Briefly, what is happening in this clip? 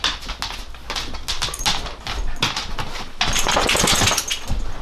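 Dogs' claws clicking and pattering on a hardwood floor as they trot to the door.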